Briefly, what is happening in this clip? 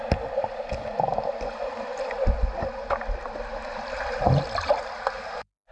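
Underwater swimming-pool ambience picked up by a submerged camera: a steady watery rush with a few dull knocks as the torch is handled.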